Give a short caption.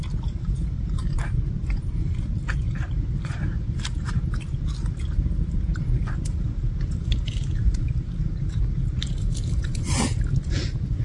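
A person chewing food close to the microphone: short crisp crunching clicks, scattered and irregular, over a steady low rumble.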